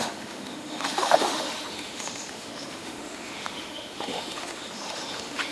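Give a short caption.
Hooked rainbow trout splashing and swirling at the surface as it is played on a fly rod, over light rain pattering on the water.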